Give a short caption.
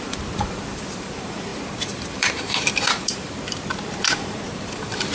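Small plastic and metal parts of a Sony Rolly speaker being handled and snapped back together: scattered sharp clicks and taps.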